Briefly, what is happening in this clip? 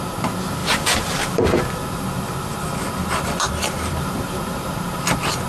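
Knife cutting tomatoes on a chopping board: several sharp taps of the blade against the board, spaced unevenly, over a faint steady background.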